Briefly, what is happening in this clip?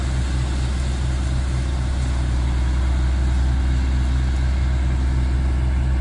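New Holland TC5070 combine harvester running with its engine and machinery in a steady drone.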